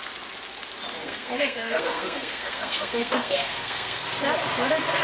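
Oil sizzling steadily in a frying pan, with a couple of sharp clinks from a metal slotted spoon.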